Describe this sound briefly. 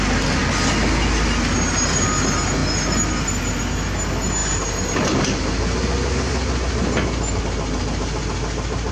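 Diesel engine of a Hyundai HX200SL crawler excavator running hard as it digs limestone and swings, with a few sharp knocks of rock and bucket, and a dump truck's engine running alongside.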